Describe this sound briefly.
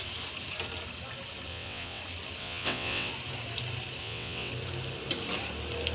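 Batter-coated potato wedges deep-frying in hot oil: a steady sizzle, with a few sharp clicks of a metal slotted spoon against the wok as the wedges are turned.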